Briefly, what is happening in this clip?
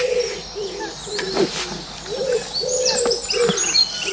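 Early-morning birdsong.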